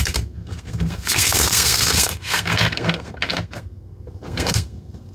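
A new tarot deck with gold-gilded edges being riffle-shuffled by hand: a rapid flurry of card edges flicking off the thumbs, a second flurry about one and a half seconds in, then a few taps and rustles as the two halves are pushed together and the deck is squared.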